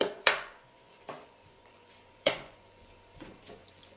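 Eggs knocked against the rim of a mixing bowl to crack them: four sharp knocks, two close together near the start, one about a second in and a loud one halfway through, then a few faint crackles of shell.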